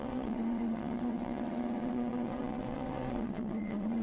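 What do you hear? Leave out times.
Peugeot 106 rally car's four-cylinder engine heard from inside the cockpit, driven hard on a stage. The engine note climbs in pitch through each gear and drops sharply at every shift, several times over, with brief dips where it lifts for bends.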